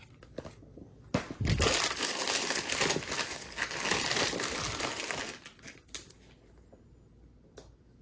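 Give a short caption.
Plastic packing material crinkling loudly as hands dig into a cardboard box and lift out a plastic-wrapped paperback.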